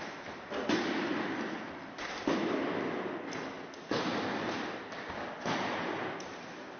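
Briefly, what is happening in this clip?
Wooden training sticks striking a tyre-stack dummy and padded bags.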